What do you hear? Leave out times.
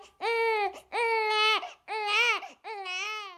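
A newborn baby crying: about nine short, high wails one after another, each rising and falling in pitch.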